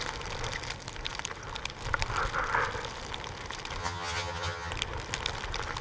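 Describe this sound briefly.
Skis running through deep powder snow: an uneven rushing hiss with scattered crunches and knocks, swelling louder a few times.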